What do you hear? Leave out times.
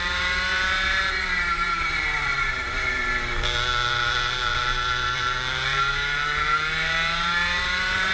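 Go-kart engine heard onboard, running hard and repeatedly rising and falling in pitch: it climbs along the straights and drops as the kart slows for corners.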